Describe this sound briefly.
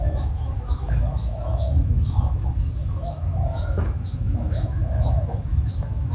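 A small bird calling faintly and repeatedly.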